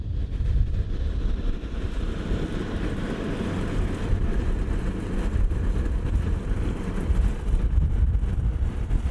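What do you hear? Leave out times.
Kubota DC-70 rice combine harvester working in the field: its diesel engine and threshing machinery run with a steady, loud drone.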